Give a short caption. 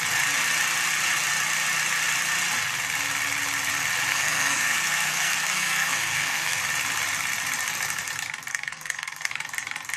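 3D-printed V8 solenoid engine running: its eight 12 V solenoids clatter in rapid succession as the printed crankshaft and flywheel spin.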